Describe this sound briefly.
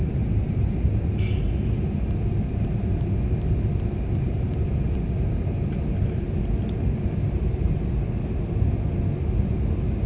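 Steady low rumble of a jet airliner's engines and airflow, heard from inside the cabin during the climb after takeoff.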